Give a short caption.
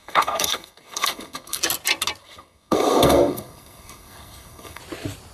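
Clothes being handled: fabric rustling with scattered small knocks, and a dresser drawer sliding as folded laundry is put away.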